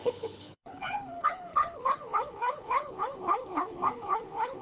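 Domestic cat vocalizing as it eats, a rhythmic, wavering "nom nom nom" mumble of about three to four short calls a second, starting about a second in.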